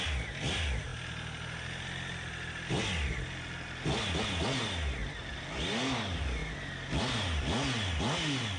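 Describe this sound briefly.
2018 Triumph Tiger 1200 XCa's three-cylinder engine, breathing through an Arrow exhaust, being revved in repeated sharp throttle blips that rise and fall.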